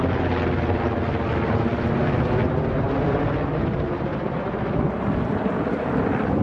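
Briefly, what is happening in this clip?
Low-flying military helicopter, a UH-60 Black Hawk by its look, with a steady rotor chop and turbine sound.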